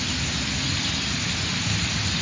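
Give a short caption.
Outdoor ambience: a steady hiss with a high, even whine, and runs of short, quick high chirps from a small animal or bird.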